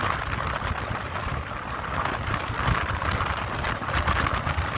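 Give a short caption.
Wind rushing over the microphone of a motorcycle cruising at about 90 km/h, over the steady running of the bike and its tyres on the road.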